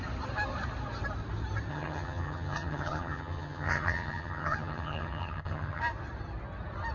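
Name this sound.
goose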